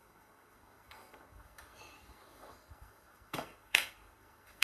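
Light clicks and knocks of small hard tools and parts being handled and set down on a wooden desk. A few faint ones come early, then three sharper knocks follow a little past halfway, the middle one the loudest.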